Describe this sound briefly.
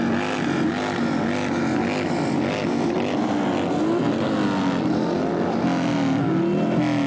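Several cruiser motorcycles, a Harley-Davidson Sportster V-twin among them, riding slowly past in a group, their engines rising and falling in pitch as the riders roll on and off the throttle.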